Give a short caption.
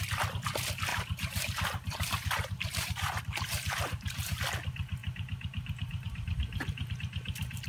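Hands scooping and splashing muddy water in a shallow drained pond.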